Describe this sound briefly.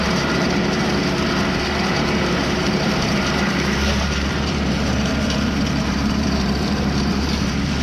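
Tractor engine running steadily, heard from the operator's seat, driving a New Holland 273 small square baler as it works the windrow.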